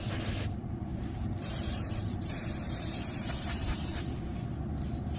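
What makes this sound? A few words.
aerosol spray can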